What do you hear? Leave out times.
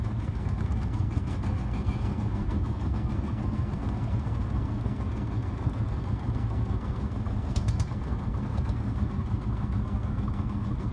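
Vintage tractor engines running steadily at low speed as the tractors drive slowly past one after another.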